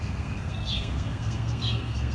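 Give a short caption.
Bird chirping repeatedly.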